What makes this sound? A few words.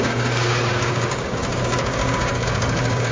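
bandsaw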